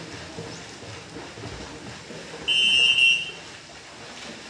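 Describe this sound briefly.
Distant splashing of children swimming in an outdoor pool, a steady wash of water noise.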